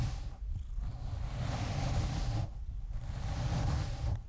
Sound effects > Objects / House appliances
Brushing cat - MS RAW
Recorded 2025 05 14 for Dare 2025-08 on the theme of friction specifically on fabrics. When my room-mate cleaned the couch from all the cat hair, by using the cat brush, I figured it might be a first recording of such an event, so I remade it. The cat hearing it and wanting attention, mic already setup, I recorded brushing the cat too. Not quite fabric yet but I'm going to count the hairball in anyway. I clamped my zoom h2n on the brush pointing towards it. Set in MS raw mode. So left is mid, right is side. To be converted to regular stereo or mono.
MS-RAW, H2n, cat, RAW, cat-brush, fur, Dare2025-08, brushing, MS, brush, Dare2025-Friction